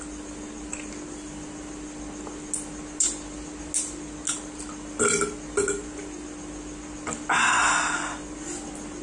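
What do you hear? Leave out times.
A man burping after gulping iced tea.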